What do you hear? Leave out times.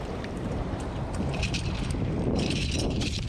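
Wind on the microphone and surf washing, with water splashing as a small striped bass thrashes in the shallows while it is grabbed by hand.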